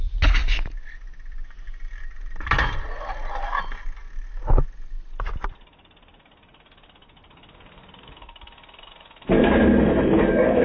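BMX bike on rough concrete: tyre rumble and wind on a body-mounted camera, with several sharp knocks and clunks of the bike landing and hitting the ground. It goes nearly quiet for a few seconds, then a sudden loud, ringing metallic scrape and rattle starts as the bike meets a low steel rail.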